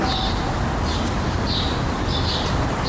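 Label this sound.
bird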